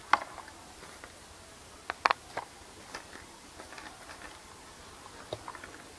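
Small lumps of calcium carbide clicking against each other and a thin plastic bag crinkling as pieces are picked out by hand. The sound comes as small clusters of sharp clicks: just after the start, around two seconds in, and near the end.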